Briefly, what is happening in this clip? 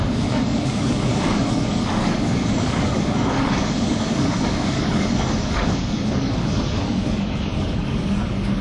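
Lisbon electric tram running along the rails.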